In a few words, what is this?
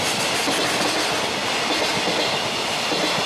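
freight train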